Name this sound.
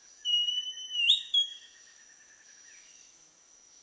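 schiffornis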